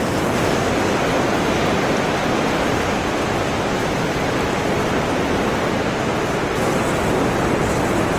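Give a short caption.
Steady rush of wind and sea surf on the shore, with wind buffeting the microphone.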